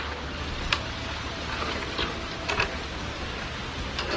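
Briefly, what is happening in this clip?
A flushing bailer for hand well-drilling being hauled up the casing pipe on a rope over a pulley: scattered knocks and clicks over a steady hiss.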